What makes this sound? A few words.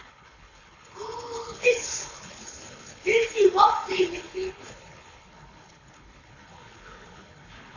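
voice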